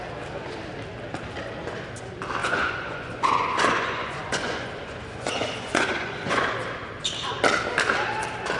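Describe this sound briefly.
Indistinct voices echoing in a large indoor hall, broken by frequent sharp pops and bounces of pickleballs off paddles and court surfaces.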